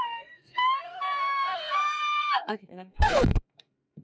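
A woman making long, very high-pitched, sliding squeals and whimpers in play, then saying "okay" and giving a short, loud laugh near the end that blasts into the microphone.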